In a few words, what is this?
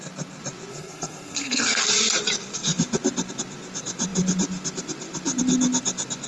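crayon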